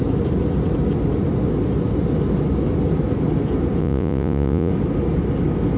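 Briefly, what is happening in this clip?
Steady cabin noise of an Airbus A320 in flight, heard from a window seat: the low, even rumble of the engines and the airflow over the fuselage, with no change in level.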